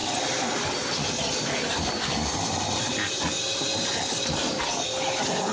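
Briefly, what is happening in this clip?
Shop vac running steadily, its hose nozzle worked over the Great Danes' heads and fur, with a whine in its rush of air that now and then drops out and comes back.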